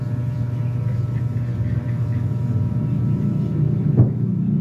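A steady low drone with faint steady tones above it, and a single short knock a little after four seconds in.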